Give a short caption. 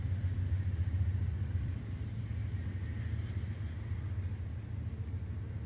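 Amtrak Superliner passenger cars rolling slowly onto a siding.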